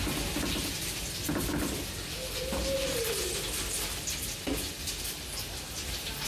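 Flatbread dough sizzling and crackling in oil on a hot electric pan, with a few soft knocks as it is laid in and smoothed flat. A short low tone rises and falls about two and a half seconds in.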